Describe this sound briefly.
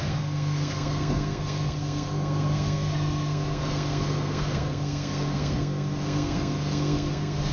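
50 HP Suzuki outboard motor running at a steady cruising speed, pushing a small aluminium boat across choppy water, with rushing water and wind noise mixed in.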